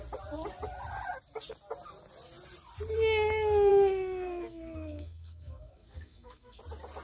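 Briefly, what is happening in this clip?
Rhode Island Red chickens clucking in short scattered calls.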